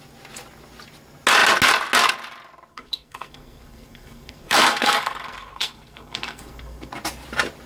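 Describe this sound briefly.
Electric fan being dismantled by hand: scattered clicks, knocks and clinks of fan parts and screws being handled.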